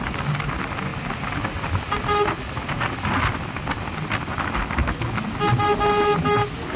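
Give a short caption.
Wind and road rush from a motorcycle in motion, with a horn beeping.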